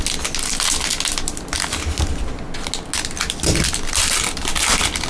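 Foil wrapper of a Panini Totally Certified basketball card pack crinkling and tearing as it is opened by hand, in a run of irregular crackles that is loudest about four and a half seconds in.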